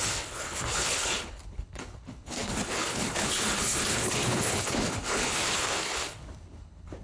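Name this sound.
utility knife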